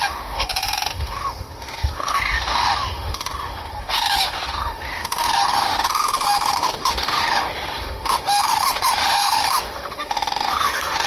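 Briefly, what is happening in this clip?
A large flock of sandhill cranes calling, with many overlapping calls running without a break and rising and falling in loudness.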